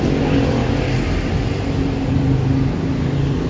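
Honda CR-V 2.4's four-cylinder engine idling steadily with the air conditioning on, a steady low hum.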